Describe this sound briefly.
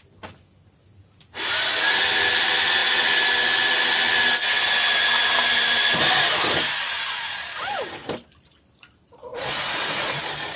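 A small motor, like a power tool, running in bursts with a steady whine.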